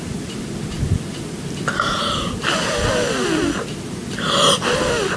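A frightened person's breathy gasps and whimpers, several short ones with a voice in them. About two and a half seconds in comes a longer whine that falls in pitch, and the loudest gasp is near the end.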